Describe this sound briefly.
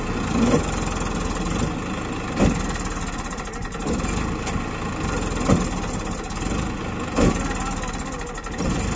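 Diesel farm tractor engine working hard under load as the tractor and its loaded trolley sit stuck in loose sand, with several short, louder bursts of power.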